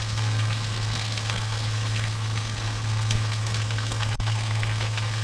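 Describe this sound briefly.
Chicken pieces deep-frying in a pan of hot oil until golden brown: a loud, dense, steady sizzle of bubbling oil.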